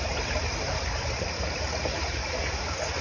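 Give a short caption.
Water running steadily in a stream, with a steady high insect hum over it and a low rumble underneath. A few faint, short high chirps come through now and then.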